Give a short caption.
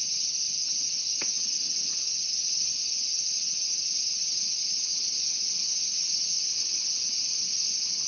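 A steady, high-pitched chorus of insects chirring, with a few faint clicks over it.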